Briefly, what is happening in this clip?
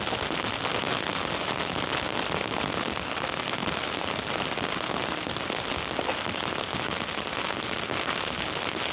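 Light rain pattering steadily, with many separate drops ticking sharply over the even hiss.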